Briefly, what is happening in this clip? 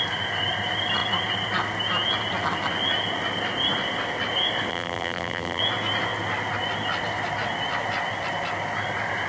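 A chorus of frogs calling: a dense, unbroken trilling with short high chirps repeating over it, above a steady low hum.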